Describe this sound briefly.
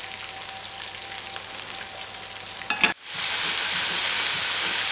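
Rolled pastries deep-frying in a pan of hot oil: a steady sizzling hiss of bubbling oil.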